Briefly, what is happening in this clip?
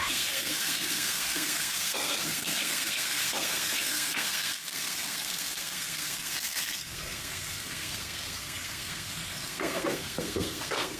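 Tofu frying in hot oil, a steady sizzle, with a metal spatula scraping and clinking against a wok as chilies are stir-fried.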